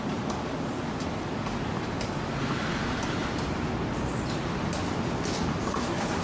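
Steady outdoor background noise from open tennis courts, with a few faint tennis ball taps about half a second apart near the end.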